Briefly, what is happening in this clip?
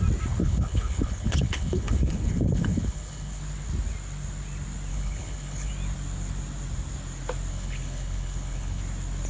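Tropical outdoor ambience: a steady high-pitched insect drone, a few short bird chirps and two brief pulsing trills, over a low steady rumble.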